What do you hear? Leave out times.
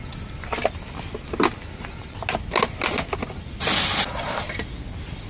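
Plastic bags rustling in a few bursts while produce is handled, with several sharp knocks and clinks.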